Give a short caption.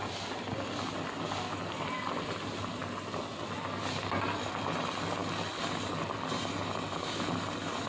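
Noodle broth boiling hard in a thin gold aluminium Korean ramyeon pot on a gas burner, a steady bubbling. A few short light clinks of a metal spoon against the pot are heard as broth is spooned over the egg.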